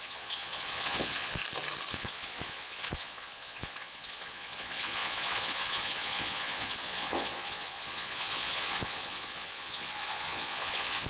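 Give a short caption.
Raw plantain slices deep-frying in hot oil: a steady sizzle with scattered sharp pops and crackles.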